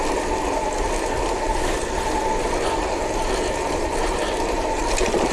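Electric bicycle riding along: steady wind and road noise with a thin, steady whine from its Alba 500-watt conversion-kit motor, and a short tick about four and a half seconds in.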